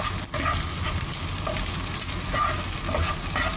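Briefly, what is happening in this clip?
Diced onion sizzling in olive oil in a frying pan as it softens, stirred with a utensil that scrapes and clicks against the pan.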